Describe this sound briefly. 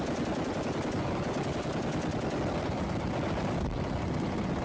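DShK ('Dushka') 12.7 mm heavy machine gun firing on full automatic. First come a few short bursts with brief pauses.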